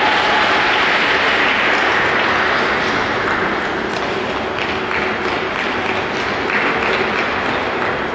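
Audience applause in an ice rink, dying away gradually after a skating performance, with a few sharp single clicks in the second half.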